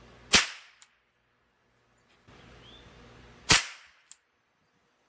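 Two shots from a Ruger 10/22 semi-automatic .22 LR rifle firing Remington Thunderbolt ammunition, about three seconds apart. Each is followed about half a second later by a faint sharp click.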